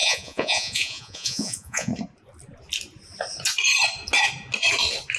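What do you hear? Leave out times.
People eating with their fingers close to the microphone: small clicks of fingers and food on plates, and chewing.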